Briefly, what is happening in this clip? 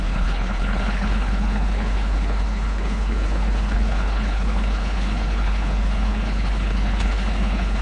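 Diesel engine of a loaded light truck running hard as it works to climb a muddy slope.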